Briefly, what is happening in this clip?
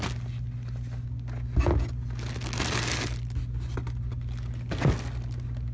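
Clear plastic shoe bag crinkling and rustling as a pair of boots is unwrapped in a cardboard shoebox, in two long spells of handling.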